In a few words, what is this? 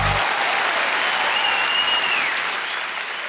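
applause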